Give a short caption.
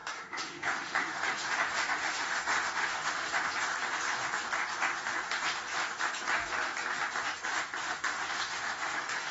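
Audience applauding.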